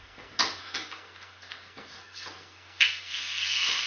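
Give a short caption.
Window or balcony door being shut and latched: a run of knocks, clicks and short rustling swishes, over a faint steady hum.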